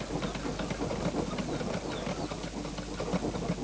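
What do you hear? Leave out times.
Irregular crackling, clicking and light knocking at a small charcoal forge where a bar of copper for khaen reeds is being heated soft for hammering.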